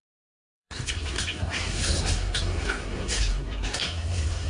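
Dead silence for about the first second, then close-up wet eating sounds: chewing, lip-smacking and finger-licking of several people eating with their hands, over a low steady hum.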